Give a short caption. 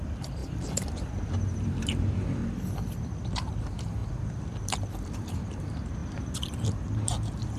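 Close-up biting and chewing of boiled bamboo shoots, with many small crisp clicks and crunches, over a steady low rumble.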